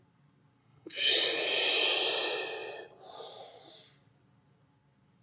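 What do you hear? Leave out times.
A man's heavy breath close to the microphone, paced with a prone back exercise of raising opposite arm and leg.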